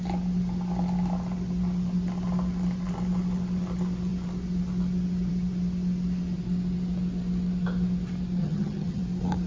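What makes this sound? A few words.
pouring water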